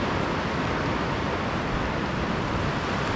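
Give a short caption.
Steady rushing noise of surf breaking on a sandy beach, mixed with wind.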